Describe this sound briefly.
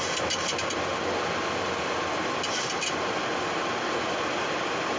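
Steady rush of airflow and engine noise on the flight deck of a Boeing 737-800 in its climb after takeoff.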